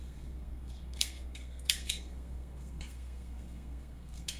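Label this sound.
sewing machine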